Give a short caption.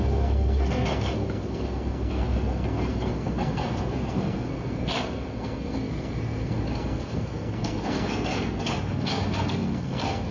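Hydraulic excavator running steadily while its steel bucket digs and scrapes through rocky soil, with irregular clanks and rattles of bucket and stones.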